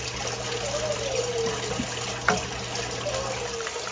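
Wire whisk stirring a thin milk sauce base in a stainless saucepan: a steady wet swishing, with one light clink about two and a half seconds in.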